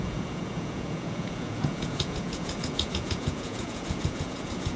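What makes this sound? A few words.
flour sieve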